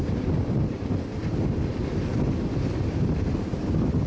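Wind buffeting the microphone on a moving double-stack container freight train, over the train's steady low rumble.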